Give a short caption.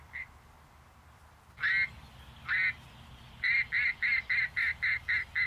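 Duck calls for a retriever mark: two quacks.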